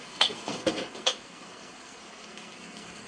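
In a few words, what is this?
wok ladle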